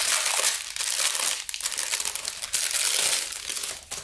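Thin clear plastic bags crinkling and rustling as they are handled. These are the small bags of diamond-painting drills. The sound is a busy run of crackles that eases off about four seconds in.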